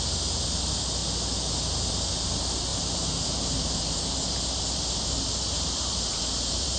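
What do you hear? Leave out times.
A steady chorus of insects, an unbroken high-pitched trill, over a low steady rumble.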